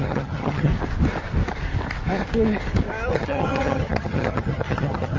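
A runner's own footfalls on a tarmac path, heard close from the runner's camera as a steady rhythm of low thuds. About halfway through, a voice calls out briefly.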